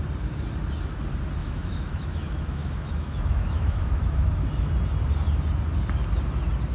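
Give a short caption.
Outdoor ambience.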